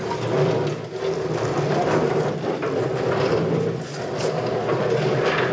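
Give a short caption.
Wooden chairs being dragged, scraped and knocked on the floor as a roomful of people rearranges them, with the general hubbub of the crowd throughout.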